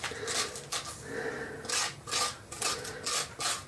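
Raw spaghetti squash half being scraped out by hand, a run of short rasping strokes about two to three a second with a brief pause about a second in, as the last seeds and stringy pulp are cleared from the cavity.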